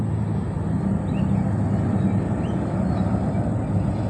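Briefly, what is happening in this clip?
Outdoor lakeside ambience: a steady low drone of a distant engine, with a thin steady high whine above it and a few short bird chirps scattered through.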